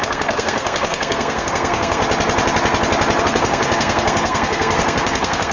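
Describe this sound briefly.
Single-cylinder 8 hp diesel water-pump engine running steadily with a rapid, even knocking beat. Water gushes from the pump's outlet pipe into a channel beneath it.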